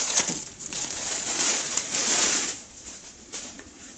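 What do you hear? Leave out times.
A clear plastic bag crinkling and rustling as hands open it and pull a folded T-shirt out.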